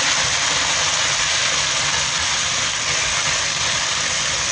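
Sliced pork liver frying in hot oil in a nonstick wok: a loud, steady sizzle, with a spatula scraping the pan near the end.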